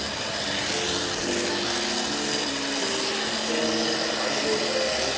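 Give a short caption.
N gauge model train running along the track with the camera riding on it.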